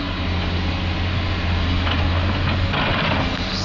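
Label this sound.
excavator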